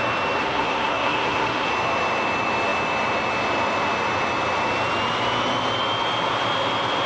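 Porter-Cable variable-speed router motor running free, a steady whine with a rushing air noise. Its pitch steps up as the speed is raised, once near the start and again about five seconds in. The motor runs smoothly, with bearings that sound perfect.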